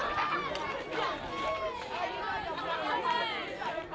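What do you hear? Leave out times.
Several high voices chattering and calling out at once, overlapping throughout, as players chatter around a fastpitch softball diamond.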